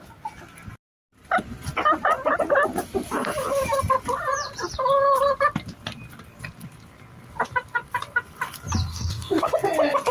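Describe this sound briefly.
Free-range desi (gavran) chickens clucking in repeated bursts with short pauses between them.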